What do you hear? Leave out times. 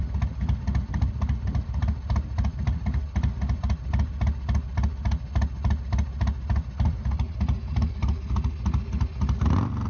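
Carbureted 111-cubic-inch (1,820 cc) S&S V-twin of a custom chopper, running through a 2-into-1 exhaust.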